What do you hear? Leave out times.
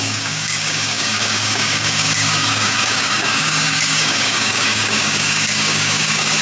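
Automatic lotion pump assembly machine running: a steady machine hum under an even hiss, with scattered sharp clicks from its pneumatic cylinders and parts moving through.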